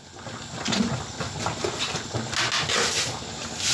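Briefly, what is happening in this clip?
Metal ladle clinking and knocking against metal pots now and then, over the steady hiss of syrup simmering around a bread dessert in its pan.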